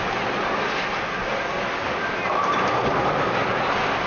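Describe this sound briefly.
Bowling-hall din during a tournament: steady crowd chatter with balls rolling and pins clattering on many lanes, plus occasional sharper crashes.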